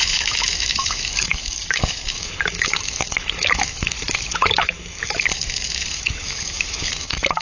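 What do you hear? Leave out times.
Underwater sound heard through a diving camera's waterproof housing.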